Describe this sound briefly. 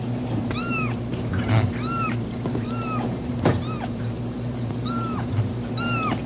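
Young kitten mewing over and over, short high mews that rise and fall in pitch.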